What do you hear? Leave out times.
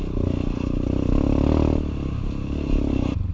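Enduro dirt-bike engine running, its revs rising and falling, with clatter and a few sharp knocks.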